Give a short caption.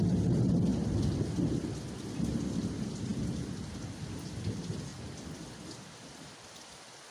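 Steady rain with a long roll of thunder.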